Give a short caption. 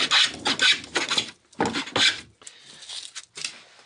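Hand smoothing plane shaving dense yellow cedar while cutting a scarf joint, in repeated short noisy strokes.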